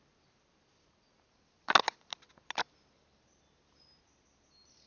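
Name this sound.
handling knocks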